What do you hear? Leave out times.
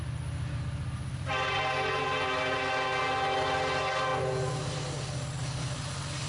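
Nathan K5LLA five-chime horn on Norfolk Southern EMD SD60I diesel locomotives sounding for a grade crossing.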